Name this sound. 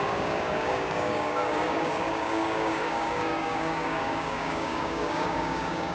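model aircraft engine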